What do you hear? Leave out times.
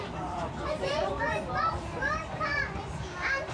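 Several children's excited voices chattering and calling out over one another, high-pitched and continuous, over the steady low rumble of the moving tram.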